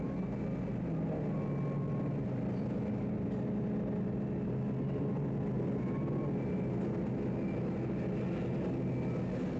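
Loud, steady drone of heavy steelworks plant in an electric arc furnace melting shop: a low hum of several pitches that shifts about half a second in, with faint thin whines above it.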